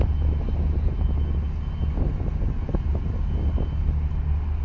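Steady low diesel drone of a fishing boat and a tugboat under way in the harbour channel, with wind on the microphone.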